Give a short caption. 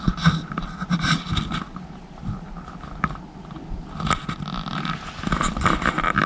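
Close rustling and scraping as someone shifts and handles gear among dry forest litter, broken by a few sharp clicks or snaps.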